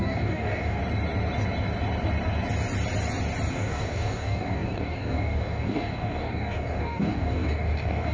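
Indian Railways passenger coaches of a mixed ICF and LHB rake rolling along the track as the train departs: a steady rumble of wheels on rails, with a couple of faint knocks near the end.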